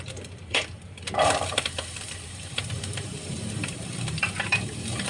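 Chopped onion hitting hot oil in a frying pan, sizzling steadily from about a second in as the sauté of onion begins. A sharp click comes just before the sizzle, and light spoon clicks on the pan come near the end.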